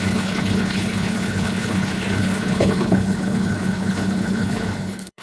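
Steady low mechanical hum from a kitchen appliance motor, with a couple of faint clinks about three seconds in. The sound drops out for an instant near the end.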